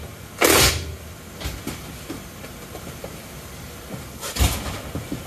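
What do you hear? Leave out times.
Impact wrench fired in about twenty short bursts, each a brief rattle, turning a scissor jack's screw to tilt a transfer case on the bench to a target angle.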